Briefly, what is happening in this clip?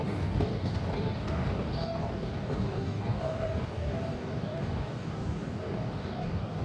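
Steady low rumble and hum of an underground metro platform, with a train standing at the platform doors.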